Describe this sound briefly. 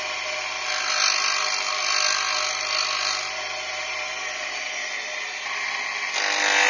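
Electric bench grinder running with a steady motor hum while the wooden nock end of an arrow shaft is pressed against the spinning abrasive wheel in a series of touches, grinding the wood to shape.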